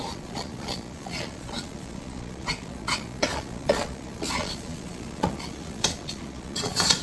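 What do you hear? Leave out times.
A fork clinking and scraping against the side of a cooking pot as chow mein noodles are stirred and tossed: irregular light clicks and scrapes.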